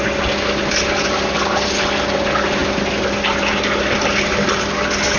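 Steady mechanical hum, even throughout, with a few faint scattered clicks over it.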